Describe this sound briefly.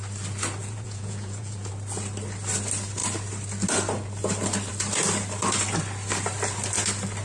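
Rubber dishwashing gloves being worked onto the hands.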